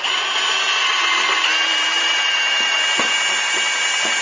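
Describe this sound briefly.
Cordless drill running steadily as a small bit drills into a broken head bolt stuck in an engine block, making the pilot hole for a screw extractor to bite into.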